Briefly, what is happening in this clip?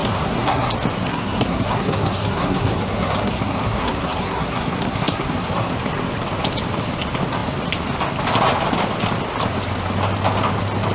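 Steady rain falling on a lawn and nearby surfaces, with frequent sharp ticks from drops landing close by.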